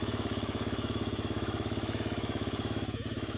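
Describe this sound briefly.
Husqvarna dirt bike engine running at low speed.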